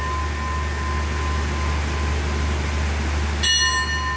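A station bell is struck once about three and a half seconds in and rings on with a clear, slowly fading tone. The ring of a strike just before is still dying away at the start. Under it runs the steady low hum of the train's idling diesel. The bell goes with the green lamp shown for the train's departure.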